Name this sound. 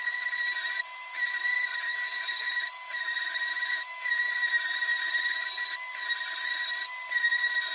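orbital sander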